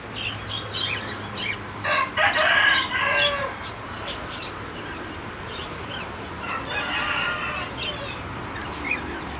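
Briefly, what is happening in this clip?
Aviary birds flapping their wings in several short bursts amid scattered clicks and rustles.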